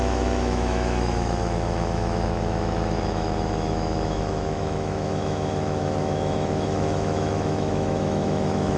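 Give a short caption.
Paramotor engine and propeller.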